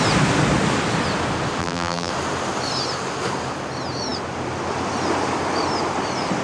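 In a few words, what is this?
ocean waves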